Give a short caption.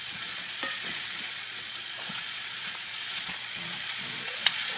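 Ground sausage sizzling as it fries in a pan.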